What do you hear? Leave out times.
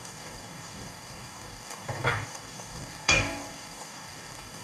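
Oil sizzling steadily in a frying pan on a gas stove. A couple of knocks.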